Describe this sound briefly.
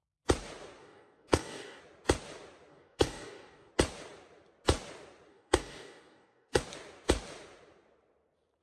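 Geissele Super Duty 14.5-inch AR-15 rifle in 5.56 NATO firing 18 shots.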